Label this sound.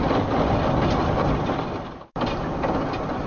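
background noise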